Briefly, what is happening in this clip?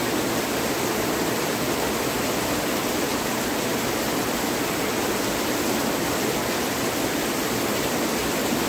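Heavy rain pouring down steadily, a dense unbroken hiss.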